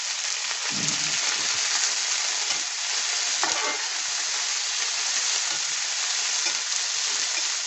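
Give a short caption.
Chopped vegetables (broccoli, carrots, green beans) and onion sizzling steadily in hot oil in a metal karai.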